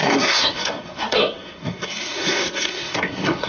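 Rubbing and scraping handling noises in an aluminum boat as a small largemouth bass is lifted off the measuring board, with a loud scrape near the start, a sharp click about a second in, and a longer hissy scrape after it.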